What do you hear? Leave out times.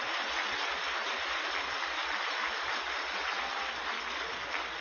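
Audience applauding steadily after a rousing line.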